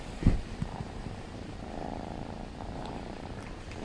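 Kitten purring faintly while suckling, with one soft low bump about half a second in.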